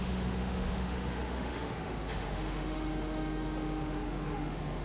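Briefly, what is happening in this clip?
Interior of a Volvo B5LH hybrid double-decker with a Wright Gemini 2 body, on the move.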